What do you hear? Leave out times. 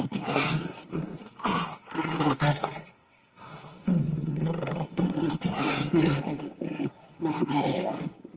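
Lion roaring in a run of loud, uneven bursts.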